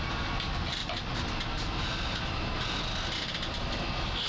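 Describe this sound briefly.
Steady engine and wind noise aboard a moving harbor tour boat, with indistinct voices in the background.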